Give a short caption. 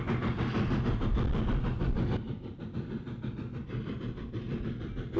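A steady, fluctuating low rumble.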